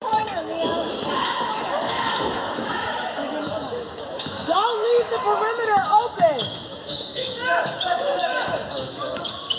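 A basketball being dribbled on a hardwood gym floor during a game, with players' and spectators' voices calling out in the gym, loudest about five to six seconds in.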